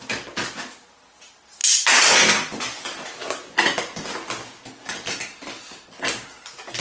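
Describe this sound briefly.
A large cardboard box being handled on a table: a series of thumps and bumps as it is turned over and set down, with cardboard rubbing and sliding.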